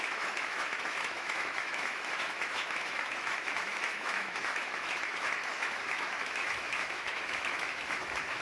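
Audience applauding, a dense, steady clatter of many people clapping at once.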